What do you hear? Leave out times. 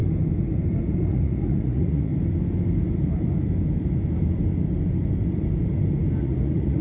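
Steady cabin noise of a Boeing 737-800 in flight, heard from a window seat: a constant low rumble of the CFM56 engines and airflow over the fuselage, with a faint steady high whine above it.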